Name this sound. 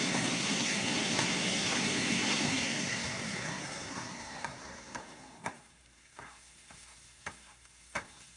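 frying pan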